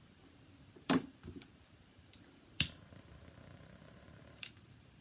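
Handheld butane torch lighter being fired: a sharp click of the igniter, then a faint steady jet hiss for about two seconds that ends with a smaller click as it shuts off, used to melt cut paracord ends. A knock from handling on the desk comes about a second in.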